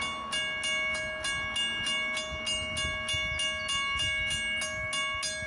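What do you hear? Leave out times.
Railway level crossing warning bells ringing in rapid, regular strokes, with low rumbling underneath, while the crossing is active for an approaching electric train.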